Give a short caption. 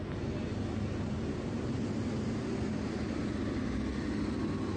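Bangladesh Railway intercity train's passenger coaches rolling past, a steady rumble of wheels on the rails.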